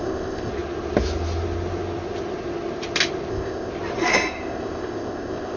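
Three light knocks and clatters as an inverter circuit board is handled and set down on a workbench, the last a short rattling scrape, over a steady background hum.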